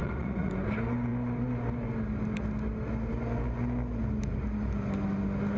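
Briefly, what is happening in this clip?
Rallycross car's engine heard from on board, under hard racing load, its note climbing and dropping again and again as the driver accelerates, lifts and shifts through the corners.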